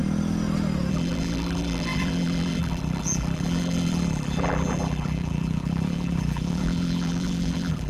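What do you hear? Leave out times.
Motor vehicle engines running close by, rising and falling in pitch as they rev.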